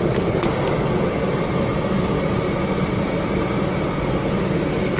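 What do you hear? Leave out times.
A steady hum fills the room, with rustling, scraping and small clicks as something is handled.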